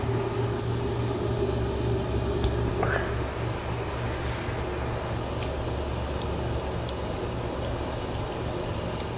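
Steady low hum of a fan running in a grow tent, with a handful of faint, sharp clicks spread through the second half as clone cuttings are snipped from the plant.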